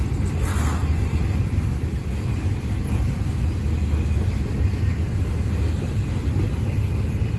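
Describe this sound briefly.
Intermodal freight cars rolling past at close range: a steady, loud rumble of steel wheels on rail.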